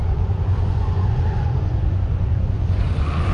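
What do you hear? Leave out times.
Steady low engine rumble.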